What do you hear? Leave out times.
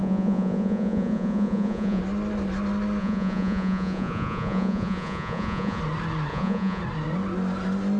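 Lada VFTS rally car's engine at high revs, heard from inside the cabin: the pitch holds steady.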